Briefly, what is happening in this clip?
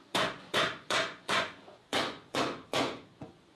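Hand hammer beating a copper disc into shape, to raise a teapot from a single sheet.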